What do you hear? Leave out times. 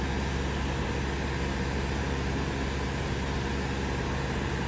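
Cabin noise of a Cessna in cruise flight: the single piston engine and propeller droning loudly and evenly, a deep hum with a few steady tones above it and a wash of airflow noise, heard from inside the cabin.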